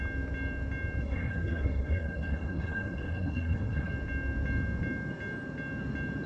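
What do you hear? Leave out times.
An Amtrak passenger train led by a GE P42DC diesel locomotive approaches, its engine and wheels making a steady low rumble.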